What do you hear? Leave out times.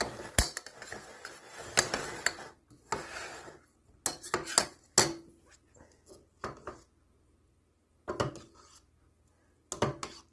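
Metal spoon stirring a wet, lumpy mixture in a ceramic bowl, scraping and clinking against the sides.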